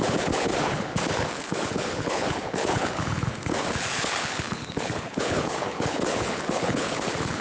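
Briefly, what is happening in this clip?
Fireworks display.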